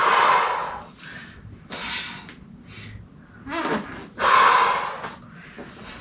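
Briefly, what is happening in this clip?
A woman breathing hard from exertion while holding a side plank and rowing a resistance band.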